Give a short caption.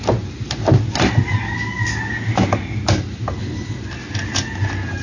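Scattered sharp clicks and knocks from hands handling a DeWalt DW5200 chainsaw's plastic side cover and loose chain.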